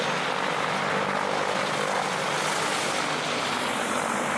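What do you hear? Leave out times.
Helicopter flying nearby, its rotor sound growing steadily louder as it comes closer.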